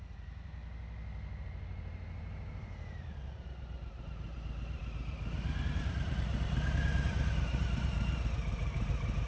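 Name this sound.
motorcycle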